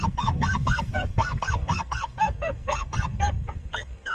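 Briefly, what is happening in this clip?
Crake (burung tikusan) calls played from a small bird-caller speaker as a lure. One drawn-out call falls in pitch.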